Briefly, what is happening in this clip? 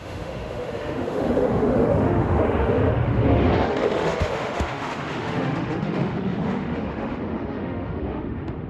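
An airplane flying past.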